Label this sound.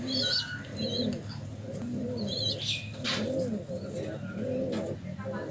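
pigeon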